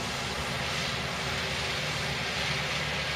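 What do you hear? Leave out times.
Case tractor's diesel engine running steadily under load while pulling a harrow through dry soil.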